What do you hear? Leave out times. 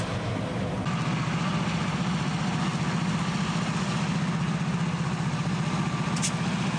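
EMD SD38 diesel locomotive with a 16-cylinder 645 engine, running steadily and working under load as it pulls loaded lumber cars.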